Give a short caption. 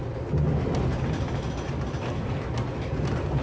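Running noise heard inside a KiHa 28 diesel railcar: a steady low rumble from its DMH17 diesel engine and the wheels on the rails.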